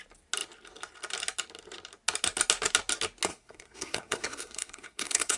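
Rapid light clicking and rattling of plastic parts as a clear featherboard guard is handled and star knobs are spun down onto their T-bolts, in bursts with short pauses between them.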